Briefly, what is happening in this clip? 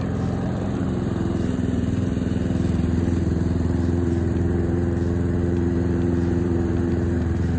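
Mountfield SP535 HW self-propelled petrol lawn mower with a Honda engine, running steadily while cutting grass.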